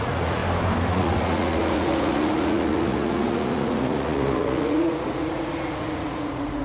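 Porsche 911 Speedster's flat-six engine accelerating past, its pitch rising steadily for a few seconds and then levelling off as it eases, over road and traffic noise.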